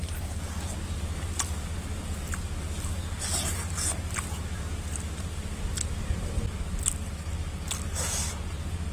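Close-up chewing of a mouthful of chicken curry and rice eaten by hand, with wet lip smacks and mouth clicks now and then, clustered about three and a half seconds in and again near the end. A steady low hum runs underneath.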